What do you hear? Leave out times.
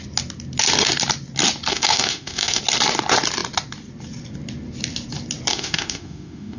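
Foil wrapper of a Panini Mosaic basketball card pack being torn open and crinkled by hand.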